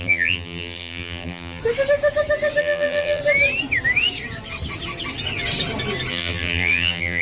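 Several caged songbirds calling together: quick rising whistled notes repeated throughout, and a lower pulsed trill from about one and a half to three and a half seconds in and again near the end.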